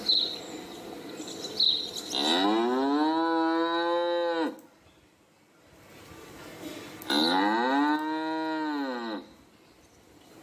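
Cattle mooing: two long moos a few seconds apart, each about two seconds, rising and then falling in pitch. A couple of short sharp sounds come in the first two seconds.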